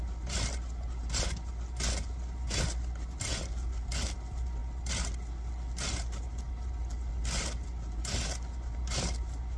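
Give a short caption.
Industrial sewing machine stitching tulle.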